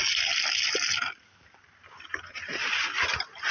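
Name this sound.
liquid pouring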